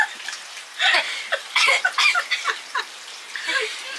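A few short, breathy bursts of laughter and voice from a small group of people, trailing off from a fit of laughing.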